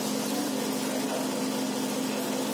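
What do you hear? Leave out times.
Steady machine hum, several even tones over a hiss.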